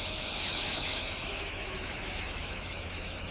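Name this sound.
packing machine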